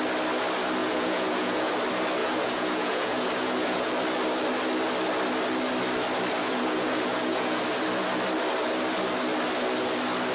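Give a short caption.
MWfly aircraft engine running on a test bench during its test run after assembly.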